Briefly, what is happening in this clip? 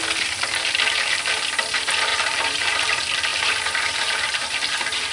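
Hot oil deep-frying chicken lollipops (marinated chicken drumettes), steady sizzling with a fine crackle, as the wire basket is lifted from the oil. The chicken is cooked golden brown and crispy.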